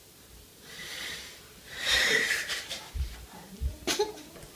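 A boy stifling laughter, breathing out in a few breathy rushes, the loudest about two seconds in. A couple of soft low thumps follow.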